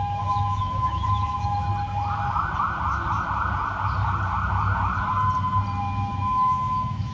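Fire engine siren sounding a two-tone high-low pattern. About two seconds in it switches to a fast warbling yelp for a few seconds, then goes back to the high-low tones. A steady low rumble runs underneath.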